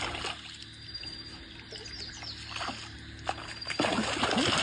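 Large fish thrashing in shallow muddy water: a splash at the start, a quieter stretch, then loud, continuous splashing from about four seconds in.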